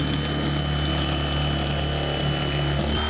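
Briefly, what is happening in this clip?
Bubba corded electric fillet knife running while filleting a bluegill: a motor hum with a steady high whine.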